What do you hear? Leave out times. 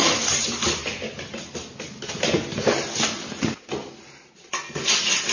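Dry kibble rattling and clicking in a stainless steel bowl on a tile floor.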